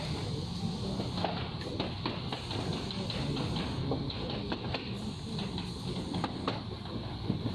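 Automatic rigid box making machines running on a factory floor: a steady hiss with many irregular sharp clicks and clacks.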